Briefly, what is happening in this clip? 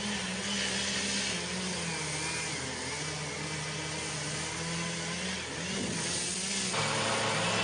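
Small engines running throughout: a steady engine drone under a chainsaw revving up and down as it cuts.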